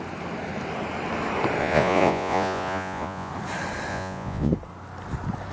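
A car passing by on the road: engine and tyre noise swells to a peak about one and a half seconds in, then fades away. A few thumps follow near the end.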